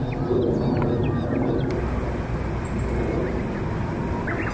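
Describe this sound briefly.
Grey-headed lapwings giving harsh, repeated cries over a background of other birds chirping.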